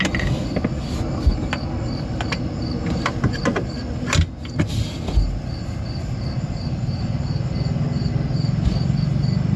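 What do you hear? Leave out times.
Scattered small clicks and knocks of hands fitting plastic oil-injection lines onto a snowmobile's oil pump, over steady outdoor background noise with insects chirping in an even, repeating pulse.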